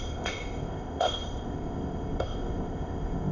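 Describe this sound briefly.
Metal cutlery clinking against a bowl as food is scooped up.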